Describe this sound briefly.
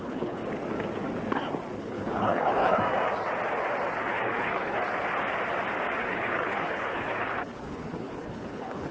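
Tennis crowd applauding.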